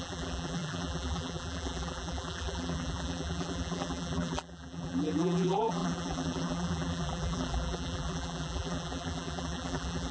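Steady low noise of a Volkswagen car idling in neutral, heard from inside the cabin. About four seconds in there is a sharp click and a brief dip in the sound, followed by a short rising voice-like sound.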